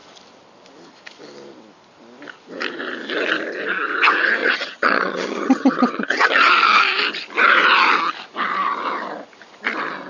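Five-week-old Springer Spaniel puppies growling as they play-fight. The growling starts about two and a half seconds in and comes in loud, rough stretches with short breaks until just before the end.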